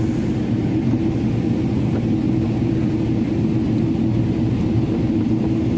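Airliner cabin noise in flight: a steady rushing drone of engines and airflow, with a steady low hum underneath.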